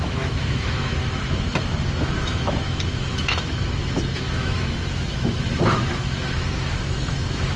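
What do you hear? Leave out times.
A steady low machine hum with a few scattered knocks.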